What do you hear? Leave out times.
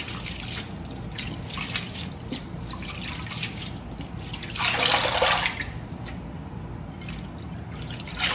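Hands swishing shredded green papaya and carrot in a bowl of water, with small splashes and drips.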